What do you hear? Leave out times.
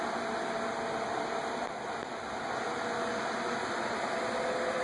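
Cooling fans of a crate-built Litecoin mining rig with AMD Radeon HD 7900-series graphics cards running under mining load: a steady whir of rushing air with faint hum tones that drift slightly in pitch.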